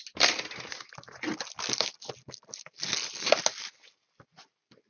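Plastic shrink wrap being torn and crumpled off a sealed box of trading cards: ragged crinkling and ripping for about four seconds, then a few light clicks of handling.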